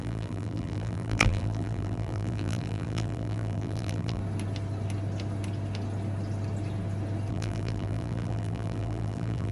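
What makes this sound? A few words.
dishwasher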